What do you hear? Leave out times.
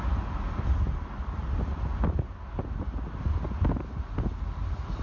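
Road traffic passing close by, cars and a tanker semi-truck, with wind gusting on the microphone in a low rumble.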